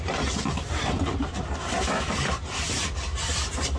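Cardboard and styrofoam packing rubbing and scraping in a series of irregular strokes as a boxed sewing machine is worked up out of its carton.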